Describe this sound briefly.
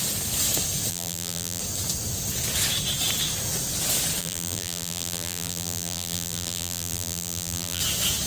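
Cattle grazing in dense leafy undergrowth.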